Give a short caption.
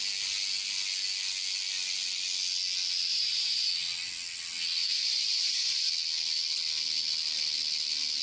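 Speedone Torpedo rear hub freewheeling as the rear wheel spins, its pawls giving a fast, high-pitched ratcheting buzz that slowly drops in pitch as the wheel slows.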